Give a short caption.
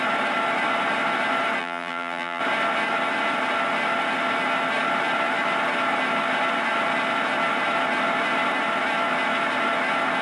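Barber-Colman 16-16 gear hobber running through its automatic cycle: a steady machine whine with several held tones over the hum of its drive, unbroken and even in level.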